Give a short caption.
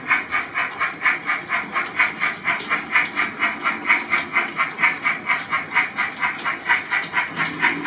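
H0-scale model steam locomotive running.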